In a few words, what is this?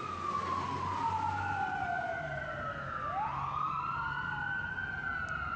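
fire truck siren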